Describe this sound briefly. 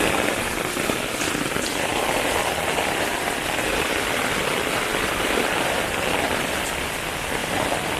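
Heavy rain falling steadily, pattering on the pavement and on an umbrella overhead.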